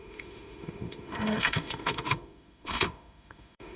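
Keys rattling and an ignition switch clicking as the car key is turned, ending with one sharp, loud click about three seconds in.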